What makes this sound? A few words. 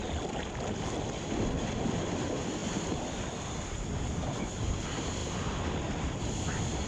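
water rushing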